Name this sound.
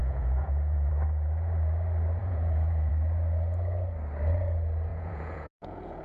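car engine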